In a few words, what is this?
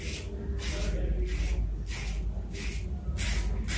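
safety razor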